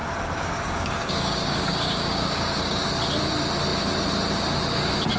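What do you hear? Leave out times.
Scattered light clinks and knocks of cookware and a metal plate being handled on a camp kitchen table, over a steady background hum.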